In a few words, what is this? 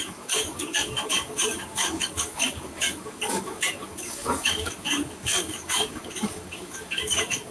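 clicks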